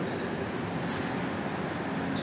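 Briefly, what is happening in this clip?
Steady whooshing hum of the large air blowers in the SS Great Britain's enclosed dry dock, part of the dehumidifying system that keeps the air round the iron hull dry, with faint voices in the background.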